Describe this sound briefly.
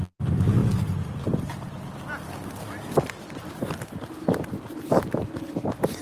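Quick footsteps of a person running on a concrete sidewalk, a rapid patter of knocks.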